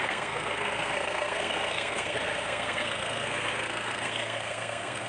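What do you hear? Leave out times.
An SUV's engine and road noise heard from inside the moving cabin. After a brief cut, a jeep-type SUV drives off outside.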